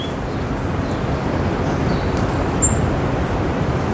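Outdoor rural ambience: a steady low background rush with a few short, high bird chirps, and one sharp high note about three seconds in.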